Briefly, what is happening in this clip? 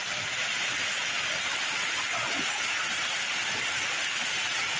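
Steady rush of falling water from a swimming-pool fountain, an even hiss that holds level throughout.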